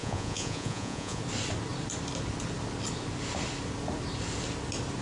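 A handful of faint, sharp little clicks and light scraping as the metal front assembly of a Kodak Retina camera is worked by hand down onto the camera body.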